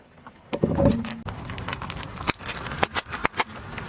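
A car tyre rolling onto a seashell and crushing it on asphalt: a loud crunch about a second in, then a run of sharp cracks and crackles as the shell breaks apart.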